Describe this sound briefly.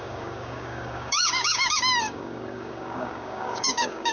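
Squeaky rubber dog toy squeezed by hand.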